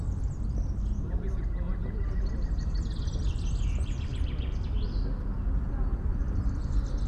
Bôrický park, Žilina, Slovensko
Just another corona saturday afternoon in city park.